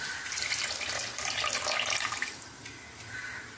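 Coconut milk poured from a steel bowl onto rice in a pressure cooker: a steady splashing pour that tails off in the second half.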